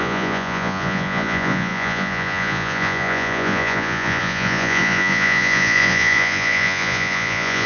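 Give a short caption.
Märklin H0 model trains running on a layout: a steady high whine from the locomotive motor over the rolling of wheels on track.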